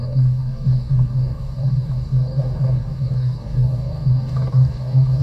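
Motorboat engine running steadily under way: a low drone that wavers in level.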